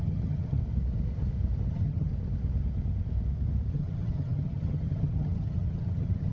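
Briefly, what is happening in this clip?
Harley-Davidson touring motorcycle under way, heard through an action camera mounted low beside the front wheel: a steady low rumble of wind on the microphone and V-twin engine.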